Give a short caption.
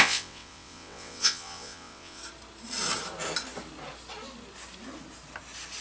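Metal tools and a metal straightedge being picked up, knocked and laid down on a wooden building table.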